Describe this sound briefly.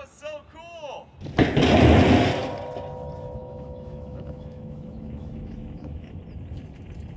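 Liquid nitrogen hitting warm water in a metal drum, with a loud rush of boiling and hissing that settles into a steady hiss.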